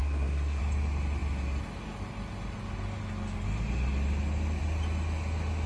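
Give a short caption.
Bulldozer's diesel engine running hard and steady, with a thin wavering whine above the engine note and a couple of sharp clanks. The engine sound drops off briefly a few times.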